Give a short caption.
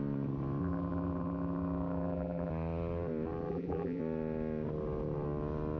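Racing motorcycle engine of a 150cc sport bike at speed, heard onboard: its pitch climbs and falls again and again as the rider works the throttle and gears through the corners.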